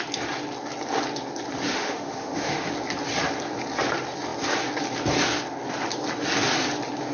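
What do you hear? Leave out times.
Gloved hand kneading melted butter and milk into flour in a plastic bowl: quiet, irregular squishing and rustling of the wet dough.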